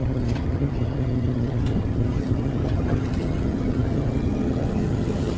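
Single-deck bus running on the road, heard from inside the passenger saloon: a steady low engine and road rumble, with a faint high-pitched whine rising near the end.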